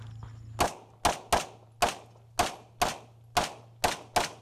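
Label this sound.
pistol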